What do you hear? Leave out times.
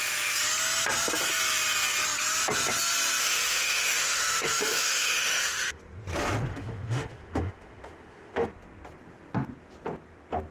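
Carpentry work on a timber roof frame: a power tool runs in stretches, broken by many sharp knocks and clicks of wooden boards being handled and fastened, some in quick even runs.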